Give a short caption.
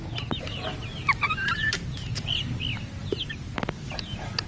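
Young chickens clucking and chirping in short, scattered calls, with a few sharp clicks.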